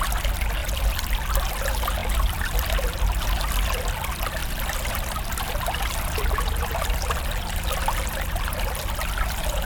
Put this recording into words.
A small river, called Ry Angon.